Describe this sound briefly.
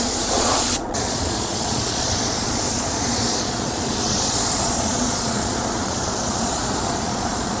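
Compressed-air paint spray gun with a 1.3 mm nozzle spraying HS clear coat thinned 10%, a steady hiss of air and atomised lacquer.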